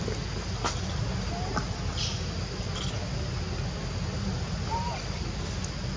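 Outdoor forest ambience: a steady low rumble with a few faint clicks and short high chirps, and one brief arched call about four and a half seconds in.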